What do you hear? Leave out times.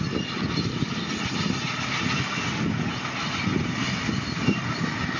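Komatsu D41PX bulldozer at work.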